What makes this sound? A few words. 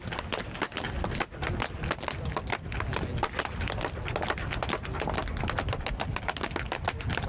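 tap shoes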